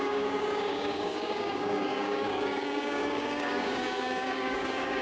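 A pack of racing motorcycles at high revs, several engine notes overlapping, steady with small shifts in pitch as the bikes run through a corner.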